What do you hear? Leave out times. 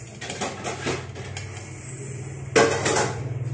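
Kitchen pots and metal cutlery clattering as they are handled, in a scatter of short knocks.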